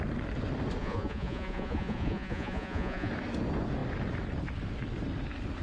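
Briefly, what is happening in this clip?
Wind rushing over the microphone of a camera on a Trek Top Fuel full-suspension mountain bike.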